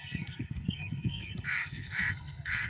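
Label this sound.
crow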